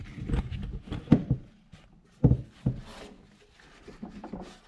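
A few scattered knocks and clunks, with some scraping between them, from mower deck parts being handled and worked into place during a belt and spring refit.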